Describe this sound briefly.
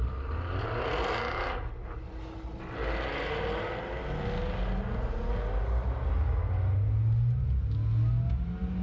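Race car engine running hard on track.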